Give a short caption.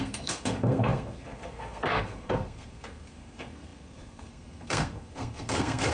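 An old Japanese pull saw with broken teeth cutting through the ends of wooden Windsor chair spindles in fast, even strokes.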